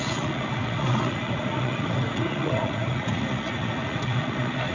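Steady low mechanical hum and rumble in the background, with two short slurps of noodles from a cup about a second apart near the start.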